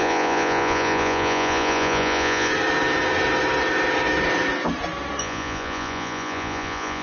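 Hydraulic press running with a steady hum of several held tones as the ram crushes a crumbly object. A short sharp crack comes about four and a half seconds in, after which the running sound is quieter.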